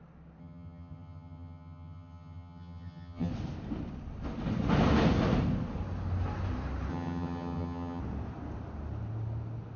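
Heavy truck pulling a long, empty multi-axle flatbed trailer approaching and passing close by. Its engine and tyre noise swells to a loud peak about five seconds in, then fades to a lower engine rumble as it pulls away.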